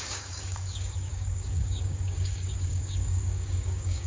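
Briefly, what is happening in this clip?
Insects trilling steadily at one high pitch, with scattered short bird chirps, over a steady low rumble.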